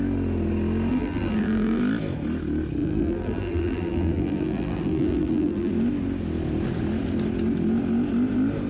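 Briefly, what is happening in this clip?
Yamaha YFZ450 sport quad's single-cylinder four-stroke engine running under way, its pitch rising and falling as the throttle is opened and eased. In the later part it makes a run of quick short climbs and drops in pitch.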